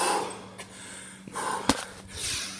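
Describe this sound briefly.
A man breathing hard, out of breath after two minutes of burpees: several heavy breaths in and out.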